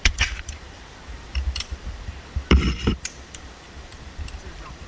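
Metal clicks of carabiners and a zip-line trolley being clipped onto the steel cable: a few sharp clicks, the loudest about two and a half seconds in.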